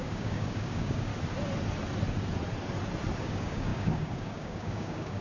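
Steady, rough roar of heavy storm surf and wind, with a deep rumble underneath.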